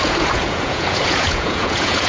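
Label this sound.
wading footsteps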